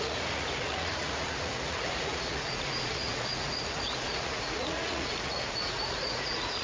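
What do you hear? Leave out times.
Outdoor ambience.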